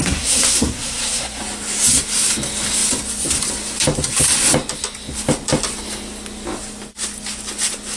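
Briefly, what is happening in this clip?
Fabric bandoliers full of loaded AR magazines being packed into a large metal 40mm projectile ammo can: irregular knocks and clunks as the magazine pouches bump against the can and each other.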